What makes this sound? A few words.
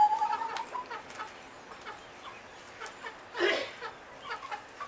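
chicken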